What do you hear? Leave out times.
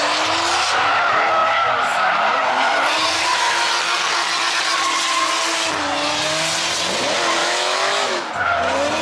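Drift cars sliding with engines revving up and down again and again over a constant hiss of squealing, spinning tyres.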